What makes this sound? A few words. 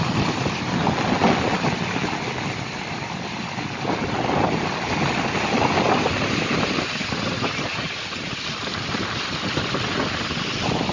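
waves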